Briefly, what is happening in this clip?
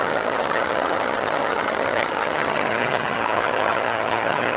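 Shallow river flowing over rocks: a steady, even rush of moving water.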